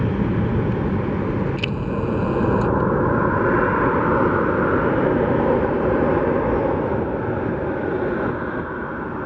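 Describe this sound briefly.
Boeing 737 jet engines running as a steady, even roar while the airliner taxis.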